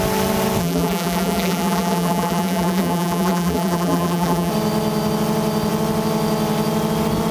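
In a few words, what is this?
drone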